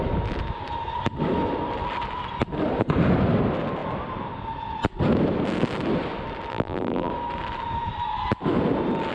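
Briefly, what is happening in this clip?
Fireworks rockets launching and bursting.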